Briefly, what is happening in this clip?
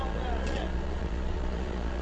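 Diesel engine of a towable site air compressor starting up and settling into a steady run.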